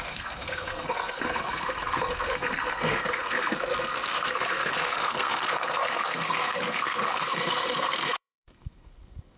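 Flowing water: a steady rushing that grows louder and cuts off abruptly about eight seconds in.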